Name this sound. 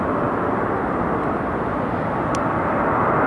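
jet airliner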